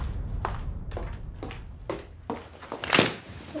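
Footsteps on a floor, about two a second, over a low rumble that fades out. About three seconds in, curtains are drawn open with a brief, loud swish, and a woman starts speaking right at the end.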